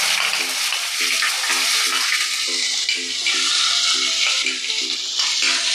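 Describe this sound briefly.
Sliced onions sizzling as they fry in hot mustard oil in a wok.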